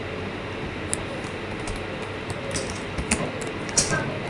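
Typing on a computer keyboard: a scattered run of faint key clicks, with a few louder ones near the end.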